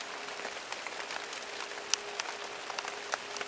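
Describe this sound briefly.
Steady rain falling, a soft hiss with many separate drops tapping sharply.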